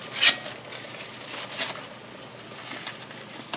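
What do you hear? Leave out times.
Freshly sharpened chef's knife slicing through a thin paper napkin to test the edge.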